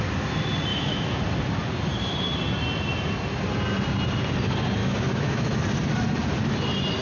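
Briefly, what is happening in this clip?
Steady low rumble of city traffic, swelling louder a few times, with short high-pitched chirps now and then.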